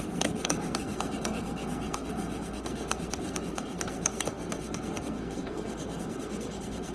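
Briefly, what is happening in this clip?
The side of a peeled wax crayon rubbing lightly across paper while colouring in a large area: a soft, steady scratchy rasp, broken by a few sharp ticks.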